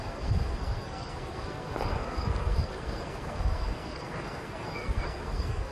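Wind gusting on the microphone in irregular low buffets, with a faint high chirp repeating evenly about three times a second.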